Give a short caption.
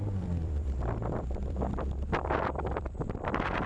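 A 1992 Honda Prelude's H23A1 2.3-litre four-cylinder engine revving hard under load off-road. Its pitch falls.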